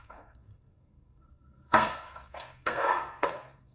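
Kitchen knife cutting a peeled raw banana on a plastic cutting board: sharp knocks of the blade on the board, each with a bright metallic clink. There is one knock at the start, a second of quiet, then a quick run of four or five knocks as the slices are cut and pushed aside.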